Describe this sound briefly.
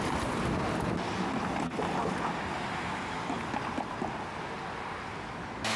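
City street traffic: cars driving past a crosswalk.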